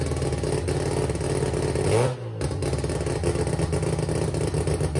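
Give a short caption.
Mazda R100 drag car's rotary engine running on stands, settling to a steady idle between sharp revs.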